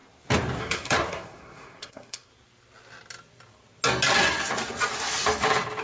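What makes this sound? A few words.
oven door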